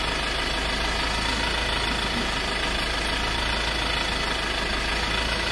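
ÖBB class 2016 diesel-electric locomotive's engine idling steadily.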